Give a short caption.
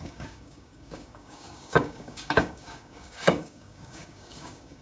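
Wooden spoon scraping and pressing a thick sauce through a stainless-steel mesh sieve: a continual run of short scrapes and rubs.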